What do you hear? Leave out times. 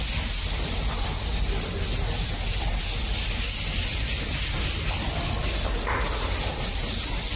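Hand scrubber rubbed quickly back and forth against the wall of a water storage tank during cleaning.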